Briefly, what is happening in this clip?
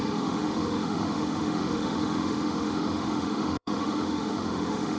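Off-road vehicle's engine running at a steady idle, its pitch unchanging.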